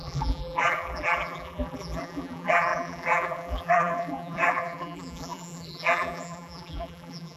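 A dog barking: seven short barks spread over about five seconds, several coming in quick pairs, with faint bird chirps behind.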